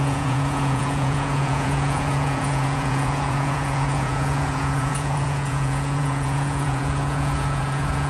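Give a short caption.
Car engines held at high revs in three burnout clips, cut together.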